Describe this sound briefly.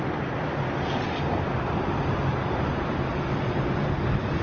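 A trolley-style city transit bus's engine running steadily as the bus drives in and pulls up, mixed with the steady noise of passing city traffic.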